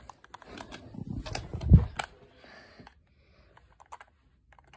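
Handling noise from a phone being moved around: scattered light clicks and taps, with a dull thump about two seconds in, then quieter for the last couple of seconds.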